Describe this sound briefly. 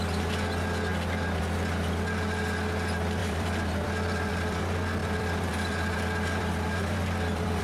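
Tractor engine running steadily under load, pulling a multi-bottom moldboard plow through the ground, a constant low drone.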